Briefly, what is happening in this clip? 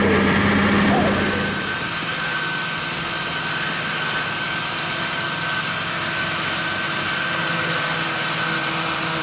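Farm tractor engines working.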